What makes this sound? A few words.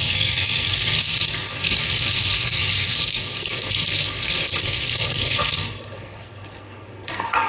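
water tap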